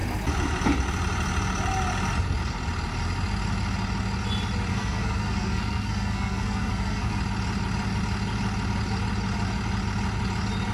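Tata 3718 tipper truck's diesel engine running at a steady idle, a low even hum.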